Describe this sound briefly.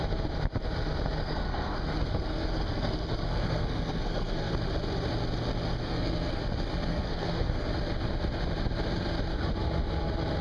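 Suzuki V-Strom 650's V-twin engine running at a steady cruise, under an even rush of wind and road noise from the moving motorcycle.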